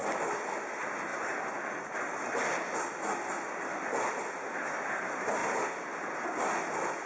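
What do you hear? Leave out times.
Airport terminal building shaking in a strong earthquake: a loud, continuous rumbling rattle that swells and eases unevenly.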